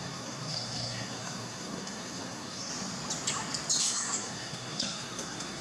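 Birds chirping in scattered short, high-pitched calls: a quick pair of notes about half a second in, then a cluster of sharp chirps around three and a half seconds in and a single one a second later.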